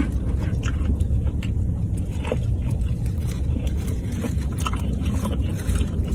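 A person chewing and biting food, okra and mackerel, close to the microphone: faint, scattered soft clicks and crunches over a low steady hum.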